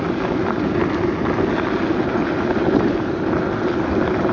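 Gotrax GX1 dual-motor electric scooter riding over hard-packed gravel: a steady rumble and crunch of the tyres rolling over stones, over a constant low hum.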